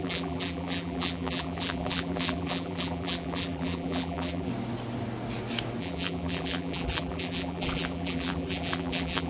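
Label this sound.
nail file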